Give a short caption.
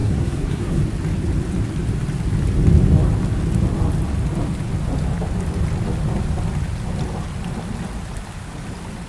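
A rain-and-thunderstorm sound track: steady rain with low thunder rumbling throughout.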